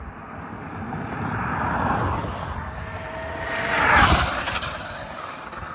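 A Tesla car with an electric dirt bike close behind it passing close by at speed. Tyre and wind noise builds to a peak about four seconds in, with a faint thin whine, then fades as they move off.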